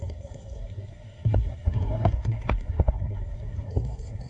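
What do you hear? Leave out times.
Scuba diver's breathing heard through an underwater camera housing: regulator exhaust bubbles rumbling in long surges with each breath out.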